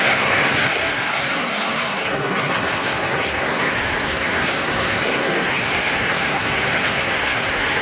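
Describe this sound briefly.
Bell's Machining 4000C firewood processor at work: its engine runs steadily while hardwood logs are split and the split firewood drops out. The engine pitch shifts now and then.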